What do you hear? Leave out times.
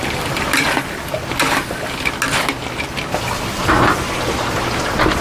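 Fried chicken pieces being stirred through sweet-and-sour sauce in a large steel wok, with a spatula scraping the pan and working the sauce in irregular strokes.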